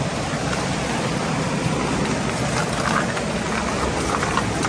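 Open water of the partly frozen Zanskar River rushing past in a steady, loud torrent, with a few faint crunches of rubber boots stepping on ice.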